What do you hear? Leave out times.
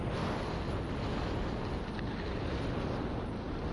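Skis running fast down a slope of packed snow: loud wind noise buffeting the action-camera microphone.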